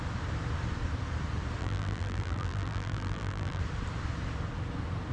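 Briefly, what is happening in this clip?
A steady low rumble runs throughout. Over it come a few faint, scattered clicks and taps as window-regulator parts are handled and fitted inside a pickup's door.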